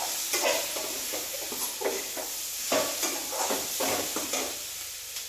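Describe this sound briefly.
Long metal spatula stirring and scraping vegetables frying in a metal kadhai, in irregular scrapes and clinks over a light sizzle.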